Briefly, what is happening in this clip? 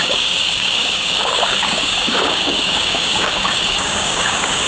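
Creek water running and sloshing.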